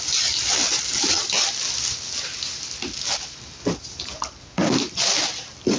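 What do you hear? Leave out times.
Thin plastic shrink-wrap crinkling and rustling as it is stripped off a cardboard box holding an LED light panel.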